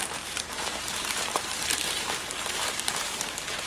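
Paper bag crinkling and rustling as it is handled, with many small crackles throughout.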